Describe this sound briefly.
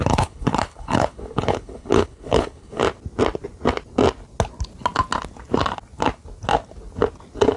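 Close-miked crunching and chewing of a thin, brittle brown sheet of food bitten in pieces.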